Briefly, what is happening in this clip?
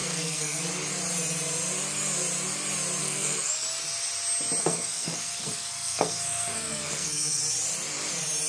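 Small electric angle grinder with a sanding disc running steadily while sanding a curved wooden piece.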